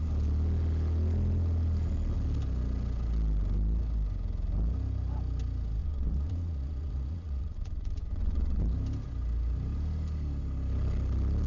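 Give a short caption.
Polaris RZR side-by-side's engine running loudly, revving up and down as it crawls over rock, with scattered sharp knocks and clatters.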